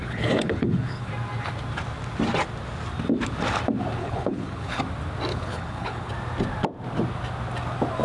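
Pipe clamp being adjusted and tightened against pine boards: irregular sharp knocks and clicks of its metal jaws and handle on the wood, with some wood rubbing.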